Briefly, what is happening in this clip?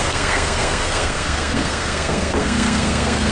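Seawater rushing out of a large hose into the fish tank of a live-fish transport truck.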